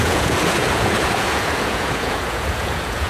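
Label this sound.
wind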